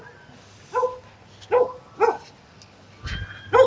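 A dog barking in short, separate barks, about five at uneven intervals.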